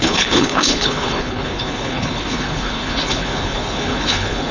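A kitchen knife cutting through fish and knocking against the cutting board, a few short strokes in the first second, over a steady kitchen background hum.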